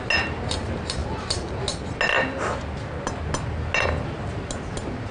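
Blacksmith's hammer striking a small bar of hot iron on an anvil: a few spaced, ringing blows, two of them close together, with lighter taps between, as the bar's end is bent over into a curl for a hook.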